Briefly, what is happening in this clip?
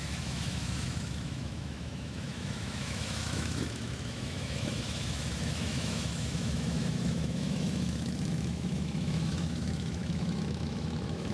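Motorcade vehicles passing close by on a wet road: engine noise and tyre hiss on wet pavement. The sound builds to its loudest as a sheriff's patrol car goes past.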